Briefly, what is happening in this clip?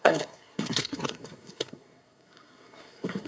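Plastic trim clips and the inner door panel of a 2016 Jeep Renegade clicking, popping and knocking as the panel is pried off the door. The sharp knocks come irregularly, a dozen or so.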